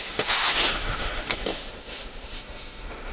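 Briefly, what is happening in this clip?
Dry fallen leaves rustling and crunching under footsteps and a sheep's hooves as the sheep comes up close. Irregular soft crunches and clicks.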